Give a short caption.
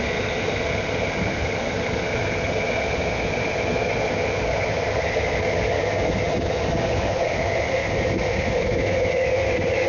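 Scale MD 369 RC helicopter in flight.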